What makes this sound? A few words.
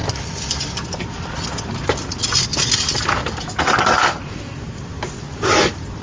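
shackle chain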